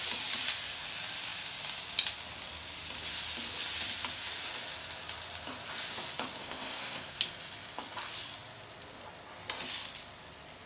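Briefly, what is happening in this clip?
Chopped onions and green chillies sizzling in oil in a metal kadai as a metal spatula stirs them, sautéing until they brown.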